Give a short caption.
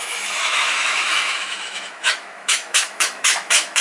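A sharpened chef's knife slicing through a printed catalogue page in a paper-cutting sharpness test.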